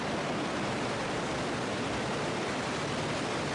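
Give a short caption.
Stormwater rushing steadily along a concrete storm sewer pipe during a summer downpour, heard from inside the pipe.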